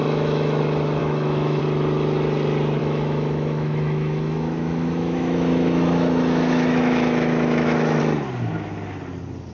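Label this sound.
car engine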